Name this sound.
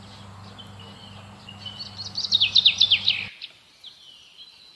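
songbird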